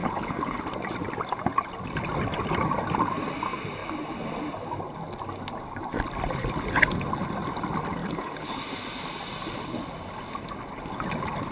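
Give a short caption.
Scuba diver breathing through a regulator underwater.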